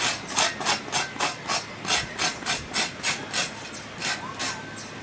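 Rhythmic scraping strokes on bare dirt ground, about three a second, from a tool worked by a person bent over. The strokes break off about three and a half seconds in, and a few more follow.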